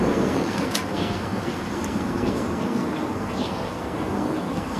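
Birds chirping and calling in short, scattered high notes over a steady low rushing noise.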